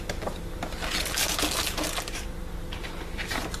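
Packaging crinkling and rustling in the hands as a parcel is opened. The crackling is thickest a second or two in and thins to a few clicks near the end.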